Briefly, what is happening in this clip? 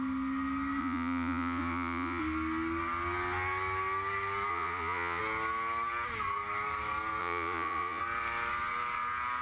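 Yamaha R6's inline-four engine at high revs, heard from the bike over wind rush on the microphone.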